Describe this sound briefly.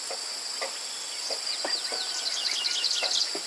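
Insects droning steadily in a high, constant whine, with short bird chirps now and then and scattered light clicks and knocks.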